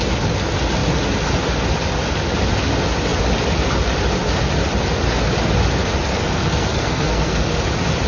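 Ornamental waterfall: two thin streams of water falling into a pool, a steady even splashing rush.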